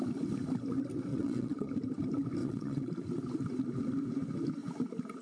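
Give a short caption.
Underwater scuba breathing through a regulator: long stretches of low bubbling rumble from exhaled air, three in all, separated by quieter gaps that carry a faint hiss.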